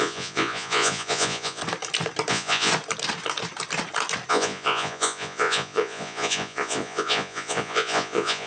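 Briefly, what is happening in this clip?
Wooden spoon fast-stirring thick tapioca batter in a plastic bucket, a rapid, irregular clacking of spoon against the bucket's sides.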